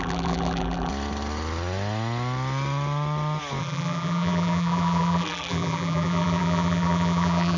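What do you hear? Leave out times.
Stihl FS 85 RX string trimmer's small two-stroke engine idling.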